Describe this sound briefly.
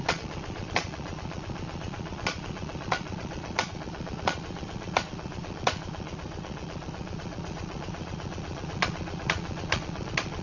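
The engine of a water-well drilling rig running steadily.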